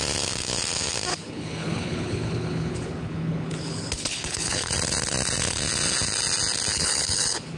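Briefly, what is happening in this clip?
MIG welding arc crackling and buzzing as hex nuts are welded onto a steel plate.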